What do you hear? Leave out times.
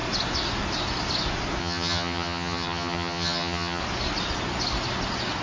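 Steady outdoor background hiss with small birds chirping over and over in the background.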